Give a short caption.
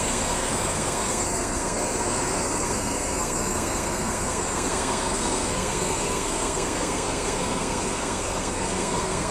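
Diesel-electric locomotive idling with a steady, even hum.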